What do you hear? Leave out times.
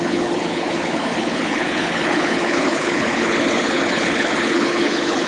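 Steady hum of running machinery with one strong constant tone and a few weaker ones.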